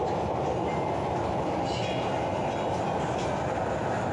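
MTR Island Line Q-Train metro car running underground, heard from inside the passenger car: a steady rumble of wheels and running gear.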